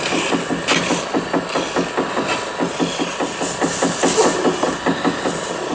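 Domestic cat close to the microphone making faint, soft rhythmic sounds about five a second, with one sharper click about a second in.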